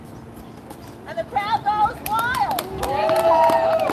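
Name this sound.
voices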